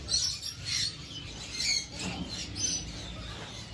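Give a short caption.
Many caged birds chirping and squawking in quick, repeated high calls, over a steady low rumble.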